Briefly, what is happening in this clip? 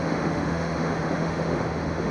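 Johnson 90 hp V4 two-stroke outboard running steadily with the boat under way, under wind on the microphone and water rushing past the hull.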